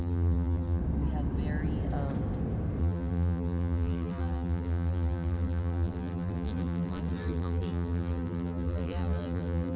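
Steady cabin drone of a passenger jet in flight: engine and airflow noise, heaviest in the deep rumble, with a faint steady hum above it.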